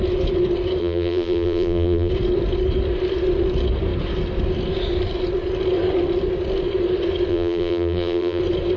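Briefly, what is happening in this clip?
Steady riding noise of a bicycle on a paved street: a constant mid-pitched hum over a low wind rumble, softened by a foam windscreen.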